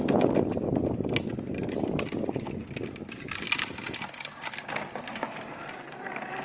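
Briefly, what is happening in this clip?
Hard plastic wheels of a child's foot-pushed ride-on toy motorbike rolling over rough asphalt.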